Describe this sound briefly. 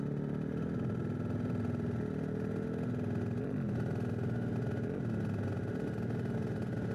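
Kawasaki Ninja RR 150's two-stroke single-cylinder engine running under way, heard from the rider's seat, its revs rising and falling as it rides.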